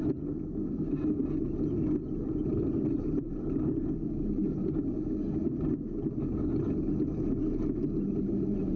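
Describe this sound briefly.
Ultra4 race car's engine running hard and steady, heard from an onboard camera, with scattered knocks and rattles as the car crosses rough trail.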